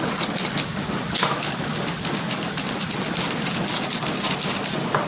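Coaxial TV aerial plug being screwed together by hand: a run of faint, small clicks and ticks as the threaded parts turn and seat. One sharper click comes about a second in, and rapid ticking follows through the middle.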